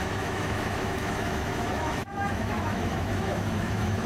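Bakery machinery running steadily: the conveyor bread oven and a large exhaust fan give a constant low hum under a loud rushing noise. The noise cuts out for a moment a little over two seconds in.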